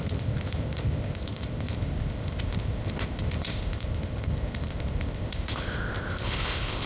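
Wood campfire of sticks and branches burning, crackling with frequent irregular sharp pops; the loudest pop comes about three and a half seconds in.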